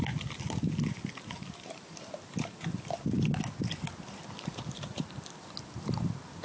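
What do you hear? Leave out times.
Black Labrador retriever gnawing a chew bone.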